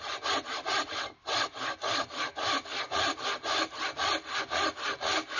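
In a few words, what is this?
hand saw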